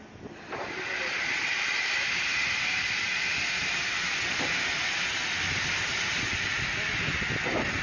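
Steam locomotive blowing steam from its open cylinder drain cocks as it moves slowly: a loud, steady hiss that starts about half a second in.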